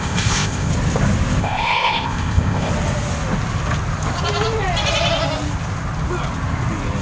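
Goats bleating in their pen: two quavering bleats, one about two seconds in and another about five seconds in, over a steady low rumble.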